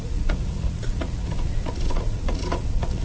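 Computer mouse scroll wheel clicking notch by notch as the page is scrolled: a faint, even run of light ticks, about three a second.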